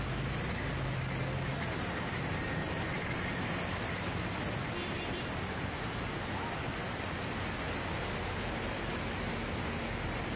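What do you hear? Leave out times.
Steady, loud rushing-water noise, with the low hum of idling vehicle engines underneath.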